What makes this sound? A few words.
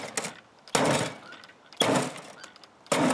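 breaking glass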